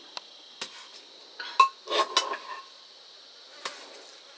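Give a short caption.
Scattered clinks and knocks of metal dishes and eating utensils, coming in small clusters with gaps between.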